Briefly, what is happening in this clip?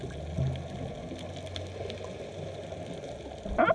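Underwater sound through a camera housing.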